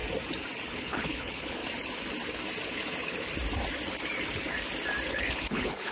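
Shallow stream trickling steadily over stones, with a few faint knocks and rustles of handling.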